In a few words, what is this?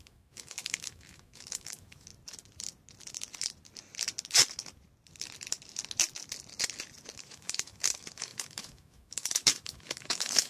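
card pack wrapper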